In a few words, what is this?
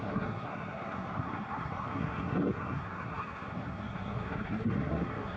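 tractor engine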